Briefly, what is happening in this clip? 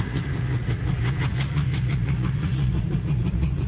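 Modified Ford pulling tractors' diesel engines running hard under load while dragging a weight-transfer sled, the engine note wavering and climbing as they pull.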